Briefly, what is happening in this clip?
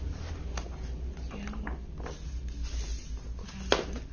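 Heavy 200 gsm hot-press sketchbook sheets being lifted and turned by hand.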